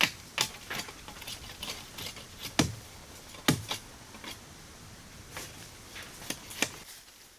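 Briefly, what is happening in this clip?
Bamboo being chopped and split with a blade.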